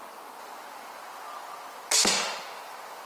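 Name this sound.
crossbow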